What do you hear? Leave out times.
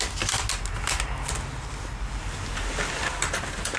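Irregular sharp plastic clicks and taps from a Lenovo Yoga 460 laptop's keyboard and casing being handled and pressed.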